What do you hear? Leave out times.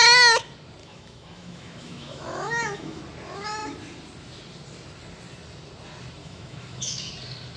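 A kitten meowing: four short, high, arching meows.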